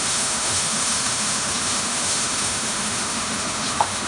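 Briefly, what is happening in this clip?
Chopped onions and green chilli sizzling steadily in hot oil in a clay pot.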